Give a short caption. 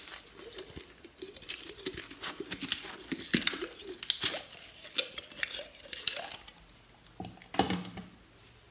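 Glittery slime being squeezed by hand out of a soft plastic tub.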